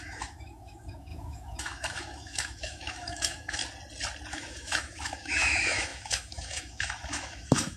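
A crow caws once about two-thirds of the way through, over faint, irregular clicking and crackling.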